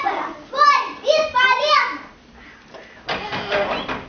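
A young child's high-pitched voice speaking for about two seconds. Near the end comes a short burst of rustling, shuffling noise.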